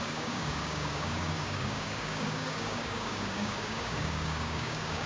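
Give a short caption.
Steady rushing of a waterfall.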